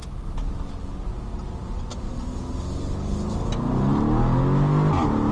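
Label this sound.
car engine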